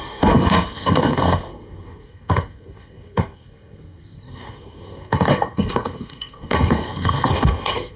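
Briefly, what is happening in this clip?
A man breathing hard, panting in quick noisy breaths from the exertion of push-ups.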